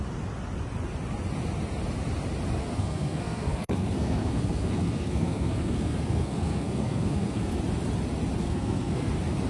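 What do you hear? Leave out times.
A waterfall and rapids in muddy flood, with a steady roar of rushing water.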